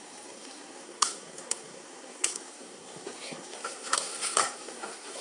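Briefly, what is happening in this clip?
Scattered clicks and clatter of a small hard-plastic candy-dispenser toy being handled and twisted at its cap.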